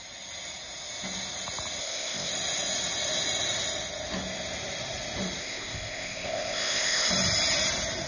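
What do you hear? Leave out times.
Steam hissing from the narrow-gauge steam locomotive Gelert as it blows steam out low down at its cylinders.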